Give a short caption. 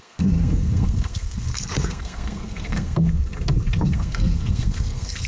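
Wind buffeting the microphone aboard a canoe on open, choppy water, with small waves slapping and splashing against the hull.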